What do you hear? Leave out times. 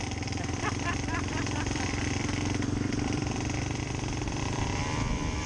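Small motorcycle engines running while being ridden slowly on a dirt track, a steady low engine note throughout.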